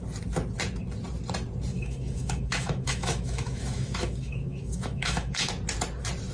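Tarot cards being shuffled and handled: a scatter of short, irregular card flicks and taps.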